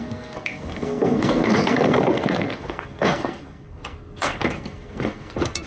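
Household handling noises: a loud rushing scrape lasting about two seconds, a sharp knock, then scattered light clicks and taps.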